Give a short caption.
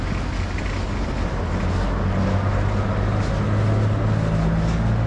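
City street traffic: cars and heavier vehicles such as buses and trucks passing and running, a steady wash of engine and tyre noise.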